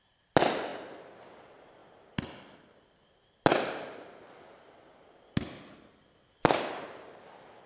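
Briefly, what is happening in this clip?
Black Cat Born Country 500-gram, 15-shot fireworks cake firing.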